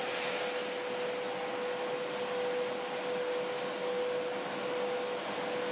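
Twin-screw plastics extruder pelletizing line running: a steady machine noise with a constant whine held on one pitch.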